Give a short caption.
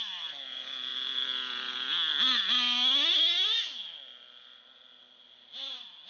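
Traxxas Revo RC monster truck's O.S. .21 nitro engine revving up and dropping back to idle over and over. The pitch sweeps up and down as the truck is driven in bursts, with a few quieter idling stretches between.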